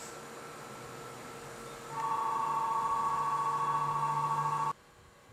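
Steady electrical whine and hum from the underfloor equipment of a standing Tokyu 5000 series train, at its Hitachi IGBT-VVVF main control box: a low hum with a few steady higher tones that grow louder about two seconds in. It cuts off abruptly about four and a half seconds in, and a short burst of hiss starts a second later.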